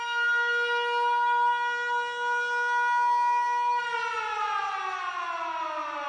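A loud, steady siren-like tone, rich in overtones, that begins a long, smooth downward slide in pitch about four seconds in, like a siren winding down.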